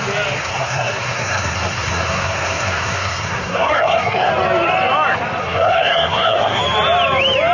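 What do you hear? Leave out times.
Single-turbo Pontiac Trans Am held at high revs in a burnout.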